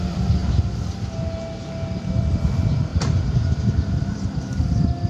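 Wind buffeting the microphone, making a heavy, uneven low rumble, with faint steady tones behind it and a single sharp click about three seconds in.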